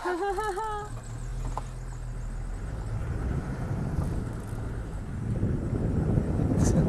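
A vehicle engine runs with a steady low hum, and then the vehicle moves off along a dirt road, with rough road and wind noise building toward the end. A brief wavering voice sounds about half a second in.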